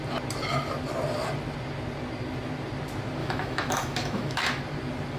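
A metal spoon and fork are set down with a few sharp clinks about three and a half to four and a half seconds in. Before that come lighter clicks of chopsticks against a ceramic plate as pasta is twirled onto it. A steady low hum underneath stops near the end.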